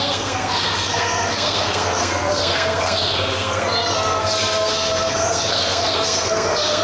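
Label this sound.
birds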